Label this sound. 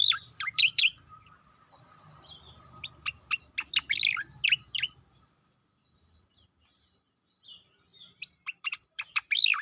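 grassbird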